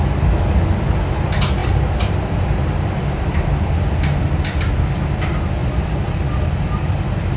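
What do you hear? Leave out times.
A steady low rumble runs throughout, with several sharp clicks and knocks from handwork on the overhead wooden ceiling frame.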